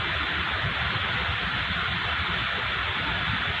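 Steady background hiss with a low rumble underneath, even throughout, with no distinct sounds in it.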